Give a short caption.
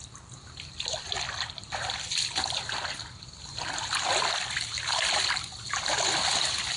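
Shallow water splashing and sloshing as a pike is landed by hand: the water is stirred at the angler's feet while the fish is lifted out.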